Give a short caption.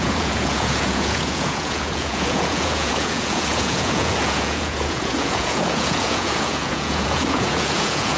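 Sea water rushing and splashing past a moving boat, with wind buffeting the microphone, over a steady low engine drone.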